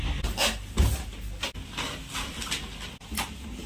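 Inflated rubber balloons being handled and pressed onto a wall: a run of short rubbing, squeaking sounds, with a dull thump about a second in.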